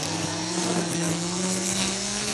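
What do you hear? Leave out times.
Stihl FS 55 R two-stroke petrol strimmer running at high revs, its nylon line cutting grass and weeds.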